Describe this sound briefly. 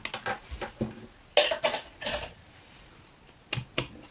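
Plastic shell of a small ultrasonic aroma diffuser being handled: the cover seated on the tank base and the unit and its cable moved about, giving several clusters of light clicks, knocks and rubbing.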